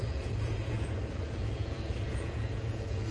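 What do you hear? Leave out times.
Double-stack intermodal well cars of a Norfolk Southern freight train rolling past, a steady low rumble of steel wheels on rail. Brief high-pitched squeals from the wheels come through a few times.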